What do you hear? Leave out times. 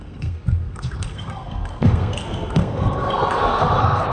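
A fast table tennis doubles rally: the plastic ball clicks off the bats and the table in quick succession.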